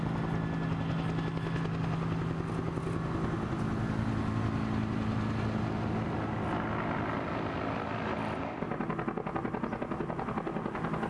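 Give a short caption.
Huey-type two-bladed helicopter hovering with a sling load on a long line: steady turbine and rotor sound, with a fast rotor beat.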